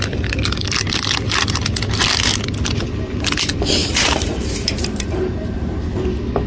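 Clear plastic packaging of a pack of ballpoint pens crinkling and crackling as it is handled, with sharp clicks. The crackling dies down about five and a half seconds in.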